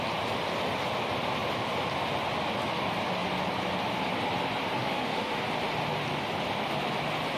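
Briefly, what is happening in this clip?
Heavy thunderstorm rain pouring down, a steady, even hiss.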